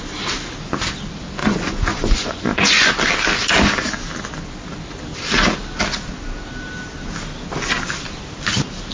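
Paper instruction sheets rustling as they are handled and leafed through, in a run of short rustles that are loudest a little past the middle.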